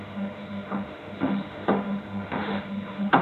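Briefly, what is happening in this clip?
Metal ladle clinking and scraping against the side of an aluminium cooking pot while turning fish in broth: a handful of sharp, irregular knocks.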